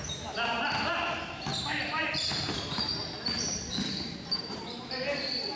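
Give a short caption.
Basketball game sounds in a large gym: a ball dribbled on a hardwood court, with repeated short knocks, under indistinct shouting and voices of players and spectators, echoing in the hall.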